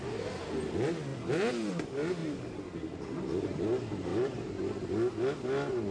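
Motorcycle engine revved hard in quick throttle blips while standing still, about a dozen rises and falls in pitch roughly twice a second, then held at a steadier note near the end.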